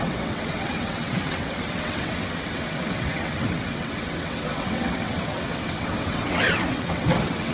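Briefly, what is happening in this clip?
Steady running noise of an injection moulding machine and its in-mould-labelling robot.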